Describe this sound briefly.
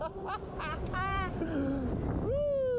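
Loud wind rushing over the microphone of a chest-mounted camera as a booster ride's arm swings the rider through the air.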